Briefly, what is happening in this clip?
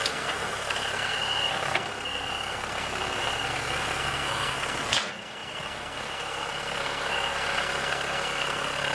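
2008 John Deere 5203 tractor's diesel engine idling steadily.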